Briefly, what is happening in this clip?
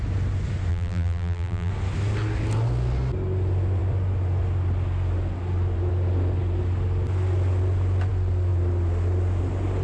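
Jet boat engine running hard under way, its steady drone over rushing water and wind on the microphone.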